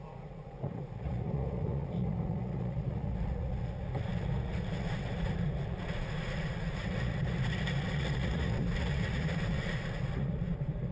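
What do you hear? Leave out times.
Subaru WRX's turbocharged flat-four engine driving slowly across a gravel lot.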